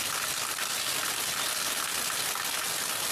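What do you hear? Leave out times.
Heavy rain falling steadily, a dense even hiss with no thunder or single loud events.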